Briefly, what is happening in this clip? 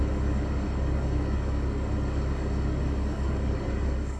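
John Deere 85G excavator's diesel engine running steadily as the hydraulics roll the quick coupler forward.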